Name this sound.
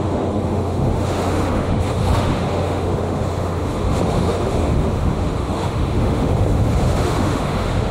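wind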